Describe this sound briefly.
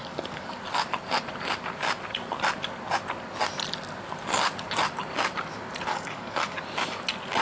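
Close-miked chewing and wet mouth sounds of fish curry and rice eaten by hand: many small irregular clicks, with a few louder ones scattered through.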